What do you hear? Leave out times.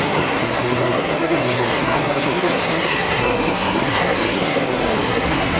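AH-64D Apache attack helicopters flying over, their twin turboshaft engines and rotors making a steady loud noise with a thin, steady whine.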